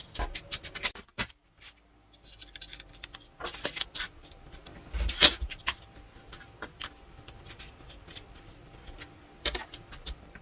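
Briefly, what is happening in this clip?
Hands working a depron foam elevator on a wooden workbench while fitting a piano-wire stiffener: scattered clicks and handling noises.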